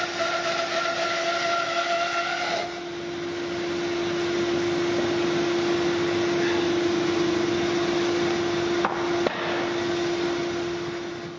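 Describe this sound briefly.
Hammer N4400 bandsaw running with a steady hum while its blade resaws a walnut log lengthwise.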